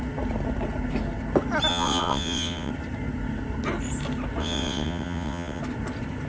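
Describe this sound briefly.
Bird calls: short bursts of high, quickly repeated chirps, heard several times.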